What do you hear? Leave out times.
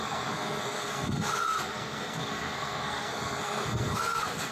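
UV flatbed printer running while printing on acrylic: steady machine hum from the carriage and fans.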